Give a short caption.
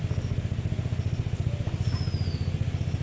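A small engine running steadily with a low, fast, even throb.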